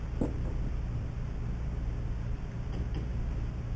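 Steady low hum and hiss of a meeting room's background noise during a pause in talk, with one short knock about half a second in.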